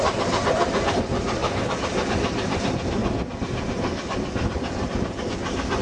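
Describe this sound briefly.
Passenger train hauled by steam locomotive 3642, a C36-class 4-6-0, heard from inside a carriage: a loud, steady running noise of wheels on the rails.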